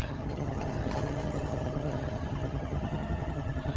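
Suzuki V-Strom motorcycle's V-twin engine running steadily under way, heard from on the bike with road and wind noise.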